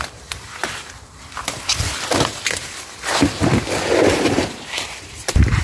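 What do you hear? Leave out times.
Footsteps through grass and the rustle of pepper plants as a plastic bucket is carried along the row, with scattered light clicks and knocks.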